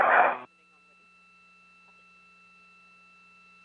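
A voice over the spacewalk radio loop, thin-sounding and ending abruptly under a second in, followed by near silence.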